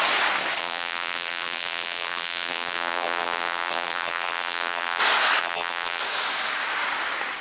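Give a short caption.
Skis hissing and scraping over packed snow on a downhill run, the noise swelling and fading in several long waves as the skier turns.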